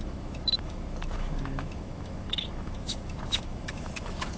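Low steady rumble of a stationary car with its engine running, heard from inside, with scattered small clicks and taps from the phone being handled. Two brief high chirps come about a second in and again near the middle.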